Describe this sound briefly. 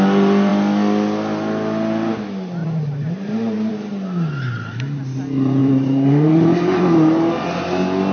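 Small racing hatchback's engine revving hard, its pitch climbing and dropping again and again as the driver accelerates and lifts between chicanes.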